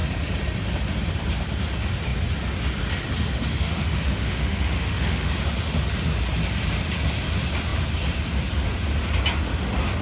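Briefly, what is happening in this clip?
Freight cars of a long Norfolk Southern mixed freight train rolling past close by: a steady, loud rumble of steel wheels on the rails, with a few brief higher-pitched squeals.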